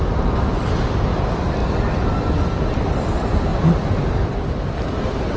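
Steady low rumble and hubbub of a large train-station concourse, with a brief low thump about three and a half seconds in.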